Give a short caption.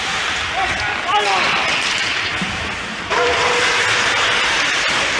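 Ice hockey rink sound from game footage.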